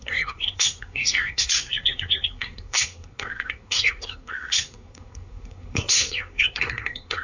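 A pair of budgerigars chirping: a string of short, sharp chirps broken by bursts of fast warbling chatter.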